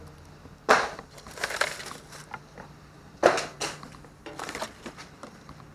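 Plastic trash bags and snack packaging rustling and crinkling as they are handled and rummaged through, in several separate bursts.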